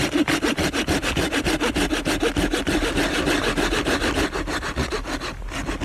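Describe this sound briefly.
Hand saw cutting through a dead maple branch with steady back-and-forth strokes.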